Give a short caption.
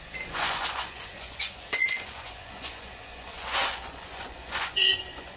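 Scattered metallic clanks and knocks from tools and parts being handled, about eight irregular strikes, over a low steady hum.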